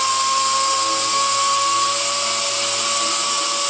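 Air-powered orbital sander running at full speed, a steady whine over hiss with its pitch creeping slightly higher, as the pad grinds old paint and body filler off the steel hood panel of a 1950 Ford.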